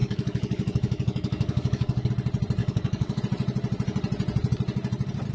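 Engine of a motorized outrigger boat running steadily under way, with a fast, even pulsing beat.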